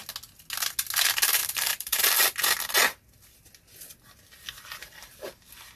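Hook-and-loop (Velcro) flap of a nylon knife pouch being torn open: a ragged ripping from about half a second in to about two and a half seconds in, then faint rustling of the fabric as the pouch is handled.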